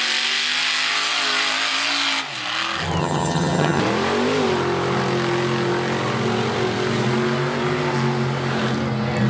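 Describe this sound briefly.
Mud truck engine revving hard in bursts over the hiss of spraying mud and water.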